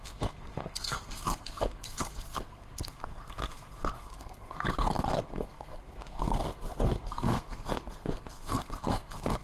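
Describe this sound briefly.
A person biting and chewing chunks of frost-coated ice: dense crunching and crackling throughout.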